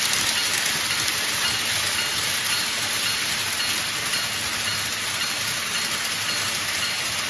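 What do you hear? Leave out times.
Several model trains running on the layout's track: a steady rattling hiss of small metal wheels on the rails, with a faint high-pitched whine.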